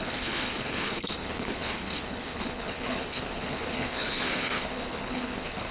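A kitten sniffing and nibbling at a piece of cereal, giving a few faint clicks and soft rustles over a steady low hum.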